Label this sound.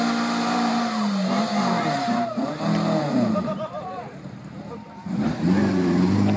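van burnout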